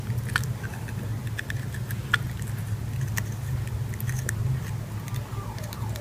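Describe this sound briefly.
Small dog biting and crunching a baby carrot held in a hand: scattered faint, crisp bites and clicks at irregular intervals over a steady low hum.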